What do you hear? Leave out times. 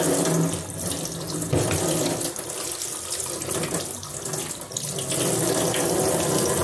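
Kitchen tap running into a stainless steel sink as pork chops are rinsed by hand in a plastic colander, the splashing swelling and dipping as hands and meat move under the stream.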